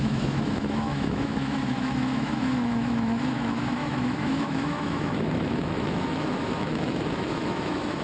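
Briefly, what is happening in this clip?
Helimax Form 500 quadcopter's electric motors and propellers humming steadily in flight, heard close up from the camera on its frame.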